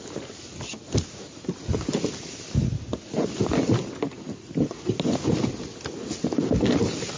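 Tall grass brushing and rustling against a dirt bike, with scattered knocks and scuffs as the bike is worked down a steep, muddy rut; the loudest knocks come near the end.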